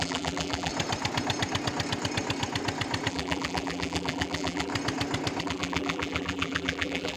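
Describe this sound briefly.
Eicher tractor's diesel engine running while the tractor is driven, heard from the driver's seat close to the upright exhaust pipe: a loud, steady, even exhaust pulse.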